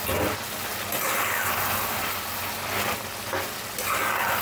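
Chicken pieces in a spiced onion gravy, with sour yogurt just added, being stirred in a metal wok-style pan: a few short scraping strokes of a metal utensil about a second in and again near the end, over a faint sizzle of the simmering gravy.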